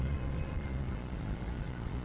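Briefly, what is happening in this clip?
Steady low rumble of storm wind.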